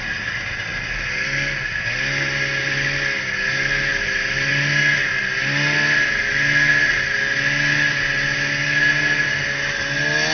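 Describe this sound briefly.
1996 Ski-Doo MXZ 583 snowmobile's two-stroke twin engine running under throttle through deep snow.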